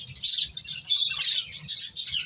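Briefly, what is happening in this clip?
A budgerigar colony chattering: many budgies' dense, continuous warbling chirps.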